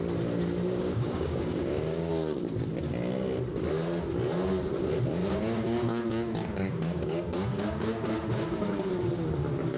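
Motorcycle engine revving up and down several times as the bike rides around the floor of a wooden well-of-death drum.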